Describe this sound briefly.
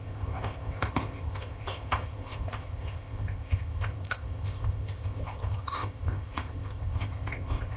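A person biting into a baked cookie made from refrigerated dough and chewing it: faint, scattered chewing clicks over a steady low hum.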